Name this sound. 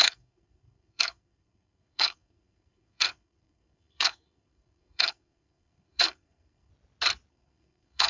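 clock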